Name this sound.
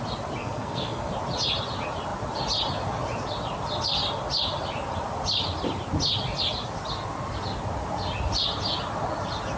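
songbird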